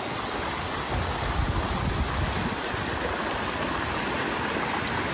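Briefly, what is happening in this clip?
Mountain stream running over rocks and small cascades: a steady rushing, splashing hiss of water.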